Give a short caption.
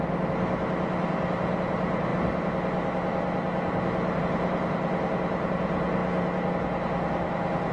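A boat's diesel engine droning steadily with a strong low hum.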